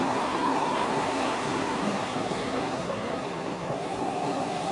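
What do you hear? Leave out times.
Ocean surf breaking and washing up a sandy beach: a steady rush of water that swells and eases a little.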